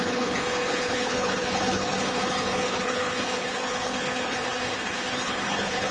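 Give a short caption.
Hoover Concept One upright vacuum cleaner running on speed setting three while it picks up spilled loose tobacco from a rug.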